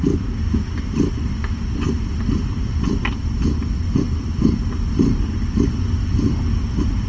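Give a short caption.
Mother cat purring steadily and loudly close to the microphone while nursing her kittens, with faint small clicks and rustles from the kittens moving on the bedding.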